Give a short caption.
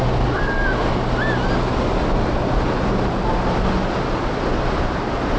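Pacific surf breaking and washing up the beach under a pier: a steady rushing noise from the waves, with some wind on the microphone.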